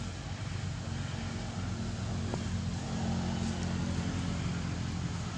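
A steady, low, engine-like hum with an even hiss over it.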